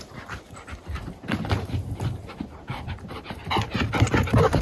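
A dog panting hard after a burst of running, getting louder near the end as it comes close.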